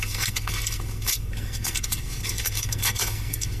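Aluminium foil wrapper crinkling in irregular small crackles as it is unfolded from around soft tacos, over a steady low hum.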